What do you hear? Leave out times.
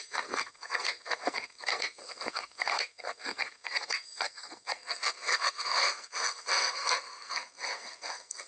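Fingers tapping on the lid and side of a white ceramic salt dish.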